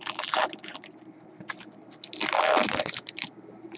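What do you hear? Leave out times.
A foil trading-card pack wrapper crinkling as it is torn open and peeled back by hand. It comes in bursts of crackling.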